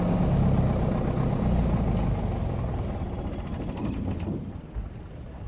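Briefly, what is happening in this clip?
Motor vehicle engine running with a low, steady hum that fades gradually as the vehicle draws away.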